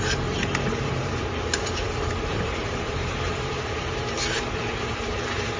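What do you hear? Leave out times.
Steady mechanical hum with a faint hiss over chicken pieces cooking in a metal pot, broken by about ten short sharp clicks of a utensil against the pot.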